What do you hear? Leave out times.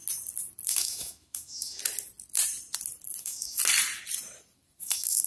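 Plastic packaging being torn and crinkled off a new 9-volt battery.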